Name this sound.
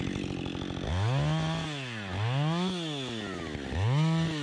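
chainsaw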